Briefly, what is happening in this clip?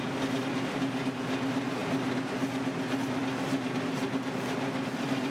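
LK120 screw oil press running under load, its motor and gearbox turning the press screw as it crushes seed: a loud, steady mechanical drone with scattered light clicks.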